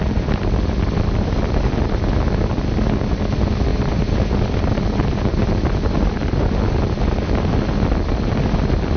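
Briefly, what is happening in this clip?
Quadcopter drone's propellers and motors whirring steadily, with a constant hum and rushing wind noise on the microphone.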